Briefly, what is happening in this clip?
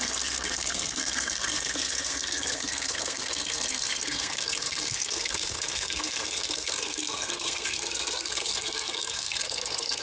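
Rainwater from an IBC tank tap pouring through a short hose into a plastic watering can, a steady stream splashing into the water already in the can. The flow is weak because the tank is nearly empty and gives hardly any pressure.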